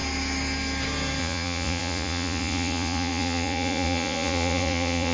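Hydraulic power unit running, its electric motor driving the hydraulic pump: a steady whine of several held tones over a low hum.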